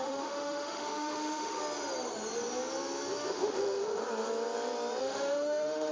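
Pro Street drag motorcycle engine revving hard during a burnout, held at high revs with brief dips and climbs, and a thin high whine above the engine note.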